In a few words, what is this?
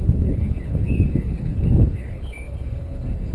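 wind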